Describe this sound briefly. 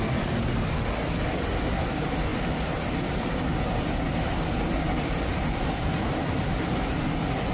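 A cascading waterfall, water rushing down rock steps with a steady, unbroken rush of noise.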